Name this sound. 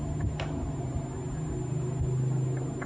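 drone motors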